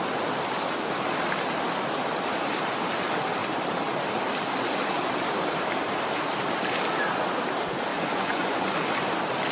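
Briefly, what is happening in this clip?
River water running and splashing steadily as Asian elephants wade and play in it, with a thin, steady high-pitched hum above the water noise.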